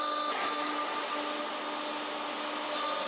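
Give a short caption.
Hydraulic power unit of a pedestal-mounted material handler running with a steady whine over a hiss.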